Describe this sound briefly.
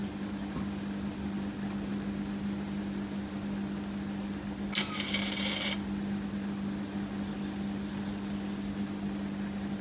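A high-voltage electric arc of about 40,000 volts between electrodes in a boiling flask, fired in short pulses by a microcontroller.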